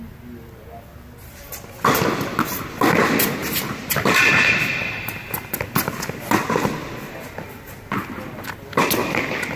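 Tennis ball struck by rackets and bouncing on an indoor hard court during a rally, a string of sharp pops echoing in the hall, with a brief squeak about three and a half seconds in.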